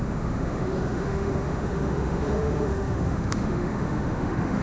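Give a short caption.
Steady low outdoor background rumble.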